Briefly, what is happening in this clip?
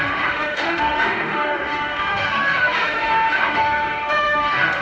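A ring of eight church bells with a 20 cwt tenor, rung full circle in change ringing, heard from the ringing chamber below the bells. The bells strike one after another in an unbroken even rhythm, each note ringing on into the next.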